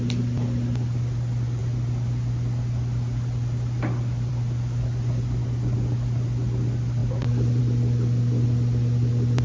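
Steady low machine hum with a few faint ticks, cutting off suddenly near the end.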